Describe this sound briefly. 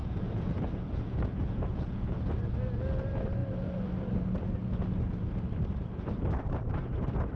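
Jet boat running upriver at speed, its 6.2-litre V8 and jet drive under steady wind buffeting on the microphone and rushing water.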